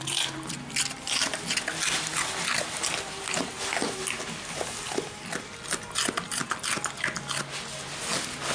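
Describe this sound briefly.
A Dalmatian biting and chewing a chunk of carrot: a long, irregular run of sharp crunches.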